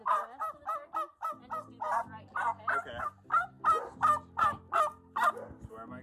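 Domestic white turkey giving a fast run of loud, short yelping calls, about three a second, while being picked up and held. The calls ease into softer chatter near the end.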